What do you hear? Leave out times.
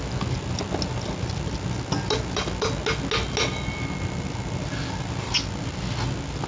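A kitchen utensil tapped against a mixing bowl to knock powdered sugar out into the beaten eggs.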